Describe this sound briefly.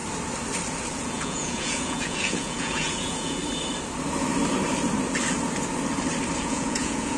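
Busy roadside noise.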